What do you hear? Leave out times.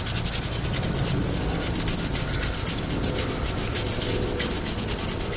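Toothbrush bristles scrubbing a steel knife blade with baking soda paste in fast back-and-forth strokes, a continuous scratchy rasp, working the rust off the blade.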